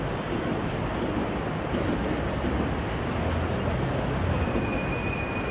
Dakar, Senegal - Stadtambi, Mittag
Aus dem 8. Stockwerk. Im Hintergrund: Muezzin.